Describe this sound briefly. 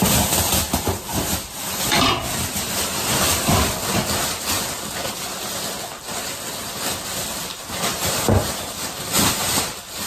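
Metal wire dish drainer and its packaging being handled while it is unpacked: uneven rustling and scraping, with a few sharp knocks and clinks.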